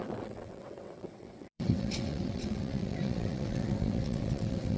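Steady low outdoor rumble with a constant faint hum, broken by a brief dropout about two seconds in, after which the rumble is louder.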